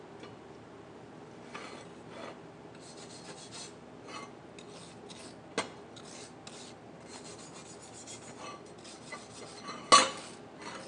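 Hand wire brush scrubbing a fresh weld on a steel bracket in short, irregular strokes. There is a sharp metal knock about five and a half seconds in and a louder metal clank about nine and a half seconds in.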